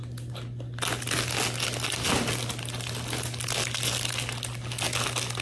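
Packaging crinkling and rustling in quick, irregular crackles, starting about a second in, as Hershey chocolate bars are unwrapped. A steady low hum runs underneath.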